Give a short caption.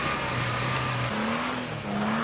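Off-road 4x4 engines running hard and revving while driving through deep snow.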